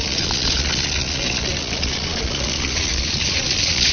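Small ground-level fountain jets spraying up and splashing onto wet paving, a steady hiss that grows louder near the end, over a low rumble.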